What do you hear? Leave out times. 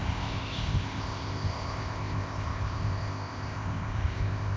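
Steady low rumble of distant road traffic, with no distinct events.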